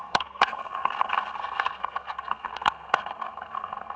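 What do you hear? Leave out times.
A boat's motor running steadily under way, with scattered clicks and rattles throughout.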